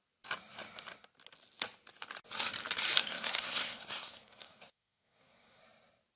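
Plastic packaging bags crinkling as they are handled, with sharp crackles about a half and one and a half seconds in. It is loudest in the middle and stops suddenly about four and a half seconds in, followed by a softer rustle.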